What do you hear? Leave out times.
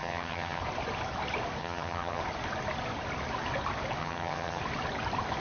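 Shallow clear brook babbling over rocks.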